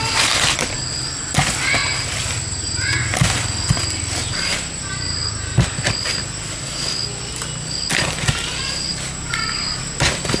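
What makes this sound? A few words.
knocks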